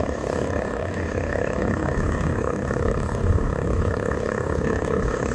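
A steady mechanical drone, like a running motor, held at one even pitch over a low rumble, with no separate knocks or clicks.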